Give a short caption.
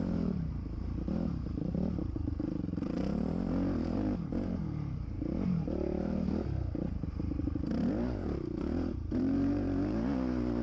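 Dirt bike engine revving up and falling back again and again as the rider works the throttle and gears, with scattered clattering knocks throughout.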